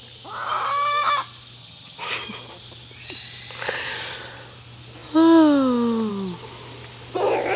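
Chickens clucking in short calls, the loudest a single call that falls in pitch about five seconds in, over a steady high-pitched insect drone.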